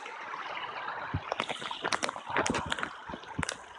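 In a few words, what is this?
floodwater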